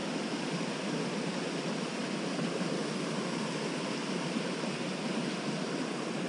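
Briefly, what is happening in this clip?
Small cascades of a rocky mountain trout stream rushing steadily over boulders into a pool, loud and close.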